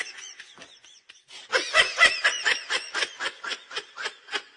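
Someone laughing: a long run of quick, high-pitched ha-ha bursts, about five or six a second, starting about one and a half seconds in.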